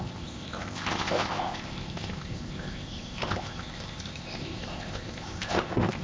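A hooked largemouth bass thrashing and splashing at the water's surface beside the boat, in several sharp splashes, the loudest about six seconds in. A steady low hum runs underneath.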